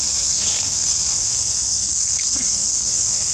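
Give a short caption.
A steady, high-pitched drone of insects.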